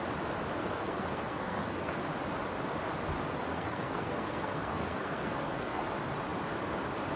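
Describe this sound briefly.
Shallow river running steadily, an even wash of flowing water with no breaks.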